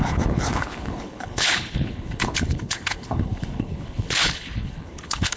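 Two shots from a .22 Long Rifle rifle, a little under three seconds apart: short, sharp cracks. A few fainter sharp clicks come between and after the shots.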